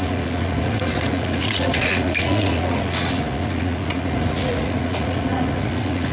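Steady low hum with a few faint light clicks and scrapes as a soldering iron and jumper wire are worked against a printer power-supply circuit board.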